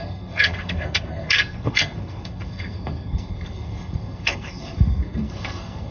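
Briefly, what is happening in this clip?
Metal tools and parts clinking and knocking irregularly, with scattered sharp clicks throughout, as work goes on under the car at the engine and transmission.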